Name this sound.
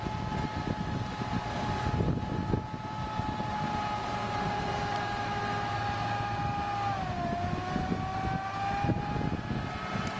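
armored vehicle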